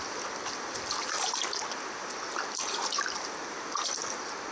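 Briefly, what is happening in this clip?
Small splashes and drips at the river surface, a few short wet plips scattered over a steady hiss of flowing water.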